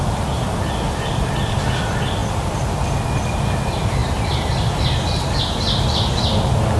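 Wind buffeting the microphone with a steady low rumble, under woodland songbirds. Faint high chirps come early, then a bird sings a quick run of about seven loud high chirps, roughly three a second, just past halfway.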